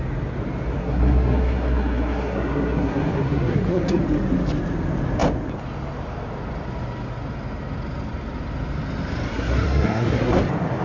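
Road traffic passing, its engine and tyre sound rising and falling twice. The van's rear liftgate is pushed shut with a thump about five seconds in, with a lighter knock shortly before it and another thump near the end.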